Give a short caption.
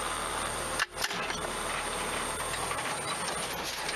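Heavy diesel engine of an oilfield bed truck running steadily.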